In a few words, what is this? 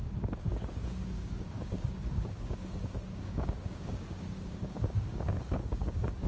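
motorboat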